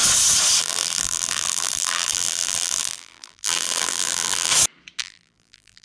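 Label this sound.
air blowgun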